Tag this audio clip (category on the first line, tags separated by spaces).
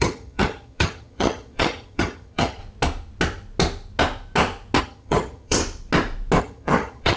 Sound effects > Human sounds and actions
Applause FR-AV2 Rode Solo-crowd Applaud indoor XY person individual clapping solo NT5 Applauding AV2 Tascam clap